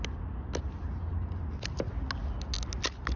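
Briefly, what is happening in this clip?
Printed plastic wrapper being torn and peeled off a plastic toy bottle, crinkling and crackling.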